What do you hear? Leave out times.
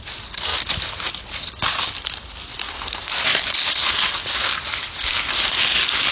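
Dry fallen leaves crackling and rustling as a Jindo dog roots through them with its nose and paws.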